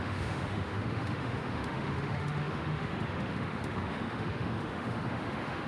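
Steady outdoor rumble of wind and distant traffic, a low even hum with no distinct events.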